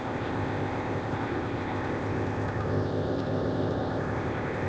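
Hayter 41 variable-drive rotary lawn mower's petrol engine running steadily while the mower self-propels across grass.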